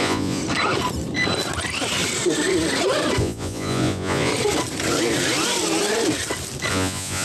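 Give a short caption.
Axial Ryft RBX10 electric RC rock bouncer climbing a rock face: its motor and drivetrain whining under load while the tyres and chassis knock and scrape against the rock in many short clicks and knocks.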